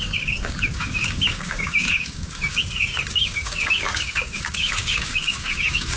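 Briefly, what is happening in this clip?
A brood of 10-day-old broiler chicks peeping without pause, many short high chirps overlapping, with scattered light clicks and a low steady rumble underneath.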